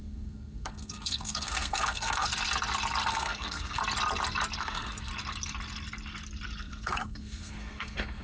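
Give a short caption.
Tea being poured into a single-wall titanium mug (Snow Peak 450), the stream splashing as the mug fills, with a few sharp clinks along the way.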